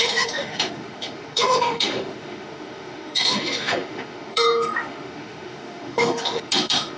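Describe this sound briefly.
Metal ladle scraping and clinking against a metal cooking pot while fish heads are turned over in thick masala.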